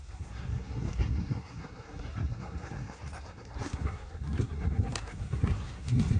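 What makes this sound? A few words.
dog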